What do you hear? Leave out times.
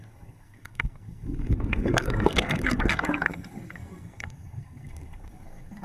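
Scuba diver breathing through a regulator underwater.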